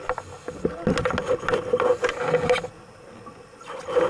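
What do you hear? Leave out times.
Underwater sound: a steady hum from a boat motor overhead.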